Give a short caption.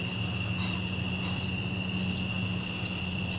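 A steady chorus of crickets and other night insects, several high trills holding on together.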